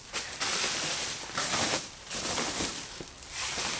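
Plastic packing bag crinkling and rustling in several bursts as a long soundbar is slid out of it.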